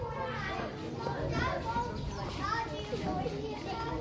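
A crowd of schoolchildren chattering, many high voices overlapping one another.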